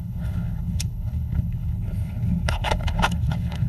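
Light metallic clicks of a chipped M42-to-Nikon lens adapter being handled and fitted onto a Nikon camera's lens mount. There is a single click about a second in and a short cluster of clicks near the end, over a low steady hum.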